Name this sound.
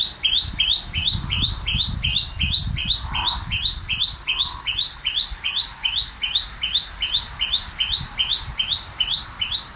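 bird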